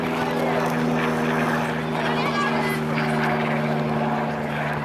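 A steady, engine-like mechanical drone holding a few even tones, with faint shouting voices over it.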